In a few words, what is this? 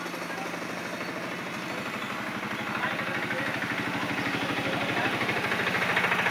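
vehicle engine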